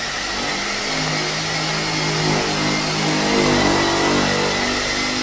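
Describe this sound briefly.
Phoenix Automotive PA-7335 in-floor scissor lift being raised.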